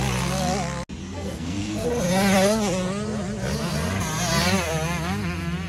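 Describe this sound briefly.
Motocross motorcycle engines revving and running in several short edited clips, their pitch rising and falling.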